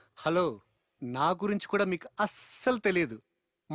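Film dialogue: a man speaking, with faint cricket chirping heard in the pauses between his phrases.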